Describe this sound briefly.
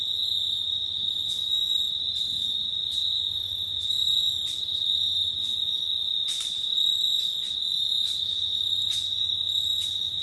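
Steady high-pitched chorus of insects singing in the woods, one unbroken tone with faint scattered ticks over it.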